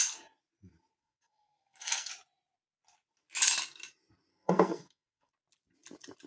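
Sips of brandy taken over ice, short noisy slurps a second or so apart. The glass is then set down on a granite worktop with a knock. Near the end comes a quick run of small clicks.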